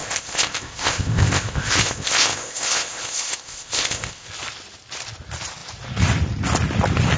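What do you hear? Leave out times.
Hurried footsteps crunching and rustling through dry fallen leaves and twigs on the forest floor, with a couple of stretches of heavy breathing.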